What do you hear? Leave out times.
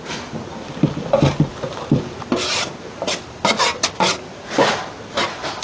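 Aluminium foil crinkling and rustling as it is handled and spread out.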